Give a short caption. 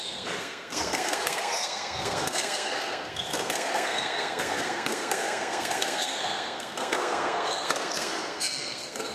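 Squash rally: the ball knocking hard again and again off rackets, the walls and the floor, with short squeaks of shoes on the wooden court floor.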